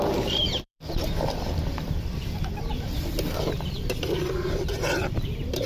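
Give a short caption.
Chickens clucking.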